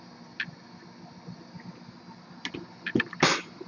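A hard-shell BCW card case being handled: mostly quiet room hum, then from about two and a half seconds in a run of clicks and clacks, with two louder sharp knocks near the end.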